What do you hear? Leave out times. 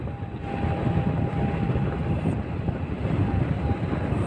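Motorcycle engine running while riding along at road speed, mixed with wind and road noise.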